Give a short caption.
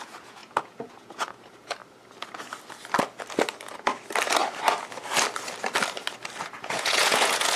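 Packaging being handled.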